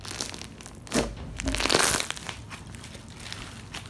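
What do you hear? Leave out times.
Blue crunchy slime packed with slushie beads being squeezed, folded and stretched by hand, giving a dense run of small crackles and pops.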